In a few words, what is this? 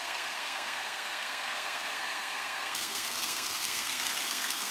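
creek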